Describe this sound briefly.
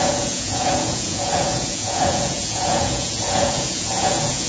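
Graco airless paint sprayer gun hissing as it sprays paint.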